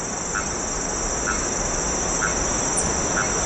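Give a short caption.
Steady, high-pitched insect chorus over a constant hiss.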